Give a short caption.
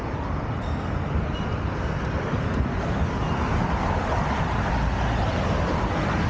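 Steady road traffic noise of passing vehicles.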